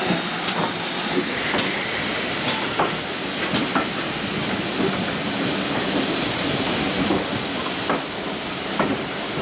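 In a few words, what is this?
steam locomotive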